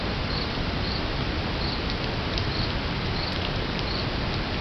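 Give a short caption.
Steady hiss from a trail camera's microphone.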